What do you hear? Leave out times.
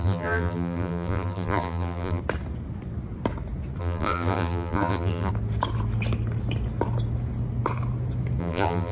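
Pickleball paddles striking a hard plastic pickleball.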